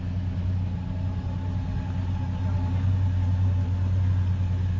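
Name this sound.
vehicle engine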